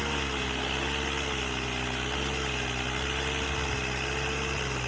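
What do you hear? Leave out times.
Tractor diesel engine labouring under heavy load while dragging a disc harrow, its pitch wavering up and down.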